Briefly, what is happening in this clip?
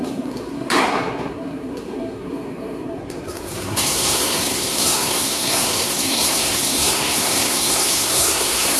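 Water from a hose spraying onto a wet, soaped carpet to rinse it.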